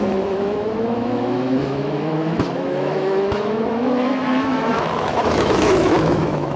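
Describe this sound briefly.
A string of endurance race cars (prototypes and GT cars) pass at speed one after another.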